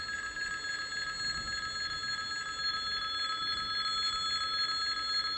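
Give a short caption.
Level-crossing warning bell ringing continuously, a steady electric ringing while the barrier is down and a train is due.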